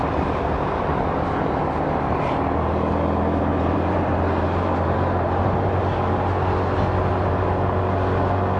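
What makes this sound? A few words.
motorbike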